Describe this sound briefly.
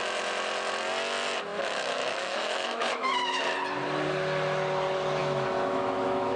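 Car engine revving hard in repeated rising and falling sweeps.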